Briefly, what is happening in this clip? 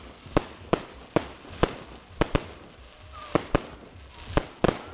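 Fireworks display.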